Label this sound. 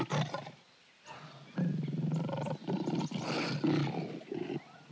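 horse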